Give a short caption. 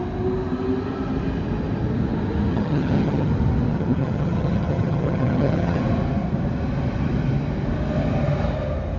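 Berlin S-Bahn electric train pulling along the platform, its traction motors whining up in pitch as it accelerates.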